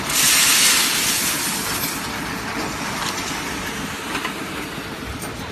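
Engine of a trailer concrete mixer pump running steadily under load while it pumps concrete, with a loud hiss in the first two seconds and a few faint knocks after it.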